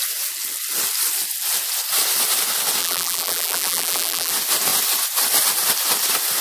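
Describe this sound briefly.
Pieces of flour-dredged pike sizzling in a frying pan on a portable gas stove, with fine crackling.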